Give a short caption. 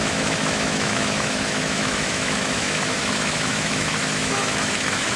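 Street traffic, with cars driving past.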